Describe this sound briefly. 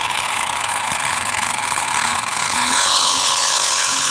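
Two-stroke gasoline engine of a 60-inch Bonzi Sports Epic RC speedboat with Arrow Shark sterndrives, running at a steady speed.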